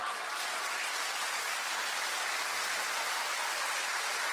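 Live audience applauding steadily after a comedian's punchline.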